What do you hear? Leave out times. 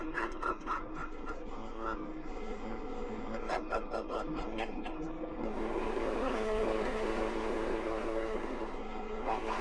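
Steady rumble of a moving subway train heard from inside the car, with men's voices talking and laughing over it.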